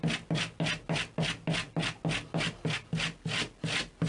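A steel plane blade stropped on a leather strop charged with cutting compound: quick, evenly paced backstrokes, about three a second, each a short rubbing swish. This is the final polishing of the edge after honing.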